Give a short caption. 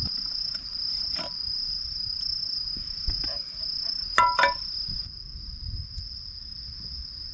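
Insects trilling steadily at one high pitch.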